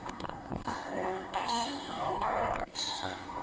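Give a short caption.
Table tennis rally: the ball knocking off the bats and the table in a run of sharp, irregular clicks.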